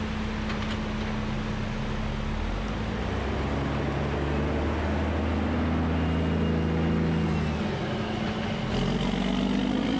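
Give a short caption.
Loaded log truck's diesel engine pulling away.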